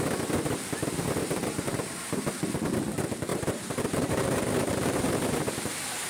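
Fireworks launching and bursting at close range: a dense, continuous crackle of rapid pops and bangs.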